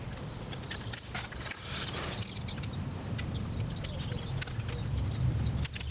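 Hand screwdriver turning the small screws that hold a voltage regulator onto an alternator: scattered light metal clicks and scrapes, over a steady low rumble.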